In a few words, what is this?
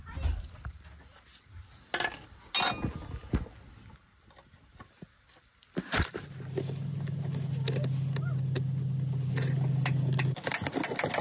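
ratchet wrench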